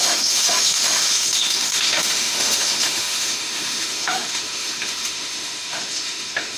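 Chopped garlic sizzling in hot oil in a wok, loudest as it goes in and slowly dying down, with the clicks and scrapes of a wooden spatula stirring it against the pan.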